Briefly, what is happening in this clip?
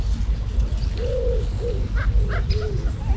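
A pigeon cooing.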